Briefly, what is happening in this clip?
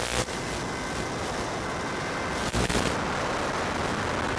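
Steady rushing hiss from the RC plane's onboard FPV audio.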